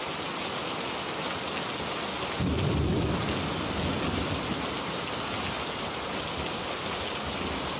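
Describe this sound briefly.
Steady rain falling.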